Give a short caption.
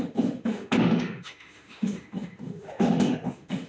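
Chalk tapping and scraping on a chalkboard as words are written: irregular short strokes, with a few louder knocks as the chalk strikes the board.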